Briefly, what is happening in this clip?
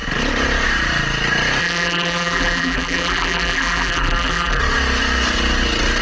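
Four-stroke single-cylinder engine of a 2016 KTM 350 EXC-F dirt bike being ridden on a trail, its revs rising and falling with throttle and gear changes.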